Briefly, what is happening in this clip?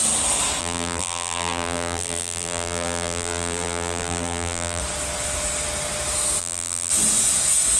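Steady construction-site and street noise.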